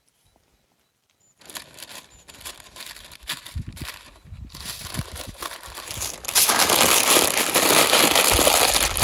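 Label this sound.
aluminium foil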